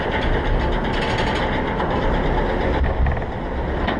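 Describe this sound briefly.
Giovanola steel hypercoaster train rolling slowly over its steel track along the brake run into the station, wheels rumbling with scattered clanks and knocks.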